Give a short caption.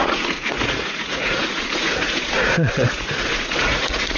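Mountain bike tyres crunching and crackling through deep fresh snow.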